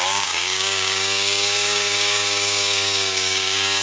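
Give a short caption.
Stihl two-stroke chainsaw running at high revs while cutting into a standing tree trunk near its base; the engine pitch wavers and sags as the chain bites under load.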